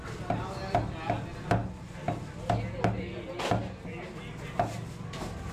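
A cleaver chopping chicken on a wooden chopping block: a quick, uneven series of sharp knocks.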